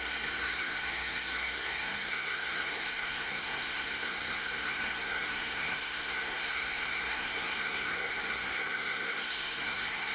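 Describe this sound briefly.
Table saw ripping a thick walnut board on edge, a steady sawing noise of the blade in the wood.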